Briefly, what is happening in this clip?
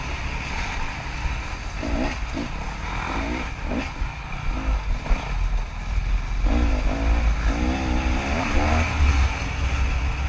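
KTM 300 two-stroke dirt bike engine revving up and down again and again under race riding, over a heavy low rumble, with a few sharp knocks.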